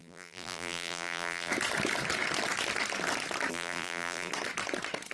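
Audience applauding: many people clapping together, building up about half a second in and dying away near the end.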